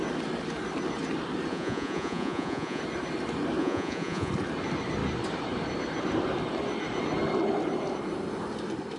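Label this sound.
jet engine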